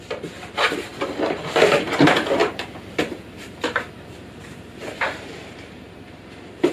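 Hard plastic parts of a Kärcher shop vacuum being handled: irregular knocks, clacks and scraping. There is a busy patch about one and a half seconds in and one sharp, loud knock near the end.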